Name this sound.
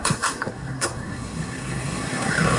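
kick starter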